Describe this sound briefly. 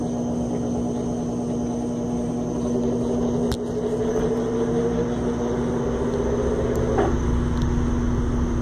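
Electrolux LT12F top-loading washing machine in its spin cycle, the basket accelerating through one of its speed ramps: a steady motor hum under a whine that rises in pitch.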